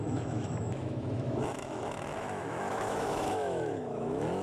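NASCAR Whelen Euro Series stock car's V8 engine revving hard as the car slides off the track onto the grass, its wheels tearing up turf. The revs drop sharply about four seconds in, then climb again.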